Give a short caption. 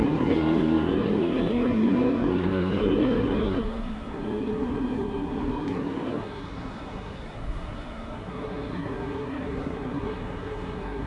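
Steady low city traffic hum.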